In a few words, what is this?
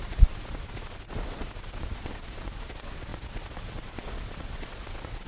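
film hiss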